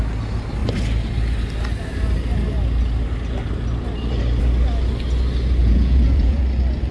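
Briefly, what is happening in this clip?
Road traffic.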